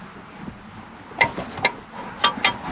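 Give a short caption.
Scattered sharp metal clicks and clinks, about seven of them, some with a brief ring, as an aluminium aftermarket shifter assembly and its linkages are worked into place in a car's transmission tunnel.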